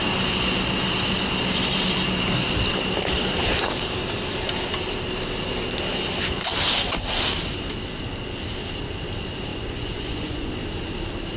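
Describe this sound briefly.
Steady running noise inside a car, with a faint steady high whine. A few knocks and clicks come through.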